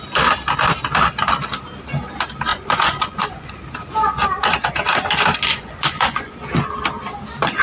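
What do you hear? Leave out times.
Irregular clicks and plastic knocks of a screwdriver undoing small screws in the underside of a plastic remote-control toy car, and of the plastic shell being handled.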